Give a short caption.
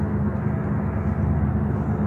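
Train approaching down the track.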